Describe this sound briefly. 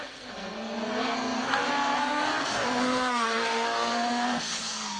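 Rally cars driven flat out on gravel stages, engines revving up and falling back through gear changes. There are several separate passes.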